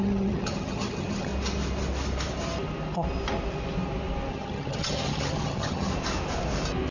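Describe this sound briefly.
Filter panel of a CW-5200 industrial water chiller being pried off and handled: rubbing and scraping with a few sharp clicks, over a steady low hum.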